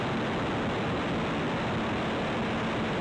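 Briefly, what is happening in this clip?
Engine and propeller of a radio-controlled glider tug, heard loud and overloaded through a camera mounted on the aircraft, with much wind rush.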